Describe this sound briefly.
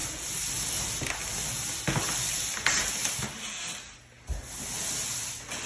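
Steady hiss with scattered footsteps and knocks on a hardwood floor.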